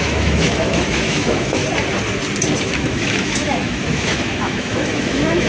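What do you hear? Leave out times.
Steady background bustle of a busy street market: a constant murmur of distant shoppers' voices and general noise, with a few brief sharp knocks.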